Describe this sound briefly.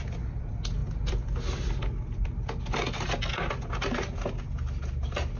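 Paper money, a card and a clear plastic ring binder being handled: faint rustling and crinkling with scattered light clicks.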